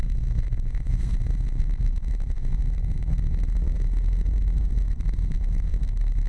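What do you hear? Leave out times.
Suzuki Grand Vitara engine running with a steady low drone, heard from inside the cabin while the SUV drives along a snow-covered road.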